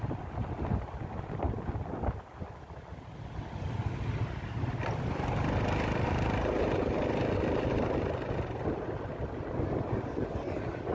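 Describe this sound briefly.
Motorcycle ride heard from a bike-mounted camera.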